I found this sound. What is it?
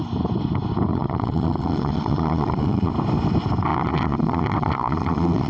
Sound effects > Vehicles
Sounds of a tram in wet, cool, and windy weather. Recorded using a mobile phone microphone, Motorola Moto G73. Recording location: Hervanta, Finland. Recorded for a project assignment in a sound processing course.